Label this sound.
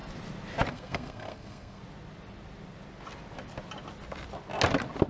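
engine parts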